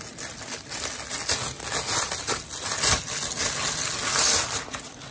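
Rustling, light scraping and small knocks of a pair of webbing-strapped sandals being handled and turned on a display stand.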